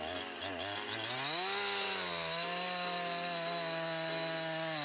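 Small petrol engine running, its pitch wavering for the first second, then revving up to a steady high drone that drops away at the very end.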